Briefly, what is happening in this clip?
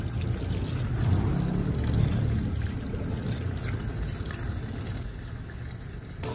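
Water pouring into the tub of a Panasonic NA-FD10X1 top-load washing machine during its first fill.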